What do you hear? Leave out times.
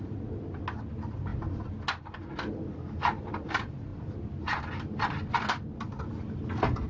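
Plastic dryer vent hood being handled and fitted onto a wooden board over a small fan: irregular clicks and knocks of plastic against plastic and wood.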